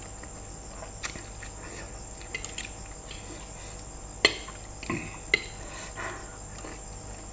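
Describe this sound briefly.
Metal fork and spoon clinking and scraping now and then against a ceramic plate of noodle soup while eating.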